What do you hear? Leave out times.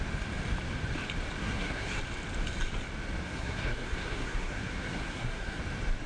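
Wind rumbling on the microphone over the steady wash of shallow surf.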